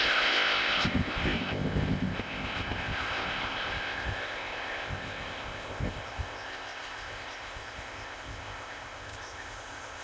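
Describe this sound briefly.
Class 754 diesel-electric locomotive hauling passenger coaches away. The engine's hum slowly drops in pitch and fades, leaving a rumble of wheels on rails that keeps getting quieter.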